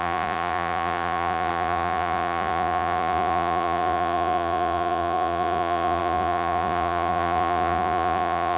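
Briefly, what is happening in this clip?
Motor and propeller of a radio-controlled airplane, heard from its onboard camera during flight.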